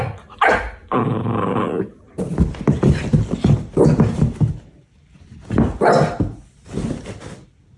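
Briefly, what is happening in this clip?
Italian greyhound barking in short, sharp barks several times during excited play.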